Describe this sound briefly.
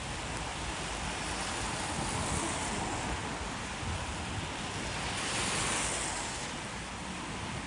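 Steady rain and wind on the microphone.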